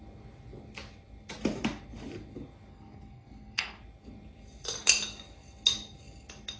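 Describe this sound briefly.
A glass jar of instant coffee set down on a table with a thump. Its lid is twisted off and put down, and a spoon clinks several times against the glass jar, each clink ringing briefly.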